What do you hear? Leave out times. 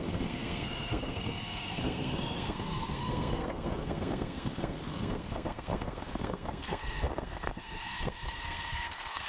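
Traxxas Slash RC truck driving flat out, its electric motor and gears whining and rising and falling in pitch with the throttle, over a steady rush of tyre and drivetrain noise on concrete.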